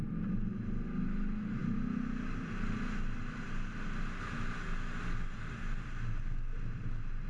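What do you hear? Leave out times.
A 4x4's engine running as the vehicle drives a sandy dirt trail, its pitch rising and falling as it speeds up and eases off, over a steady rush of wind and tyre and road rumble picked up on the hood.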